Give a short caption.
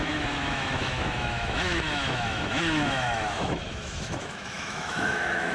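50cc moped engines running under way, with wind noise.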